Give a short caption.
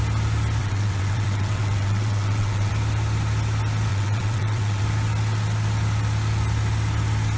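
Cessna 180 Skywagon's Continental O-470 six-cylinder engine and propeller running at a constant power setting in flight, a loud, steady low drone heard from inside the cockpit.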